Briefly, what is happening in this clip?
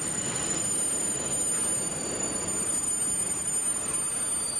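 Freight train of covered grain hopper wagons rolling past, with a steady rumble of wheels on rails.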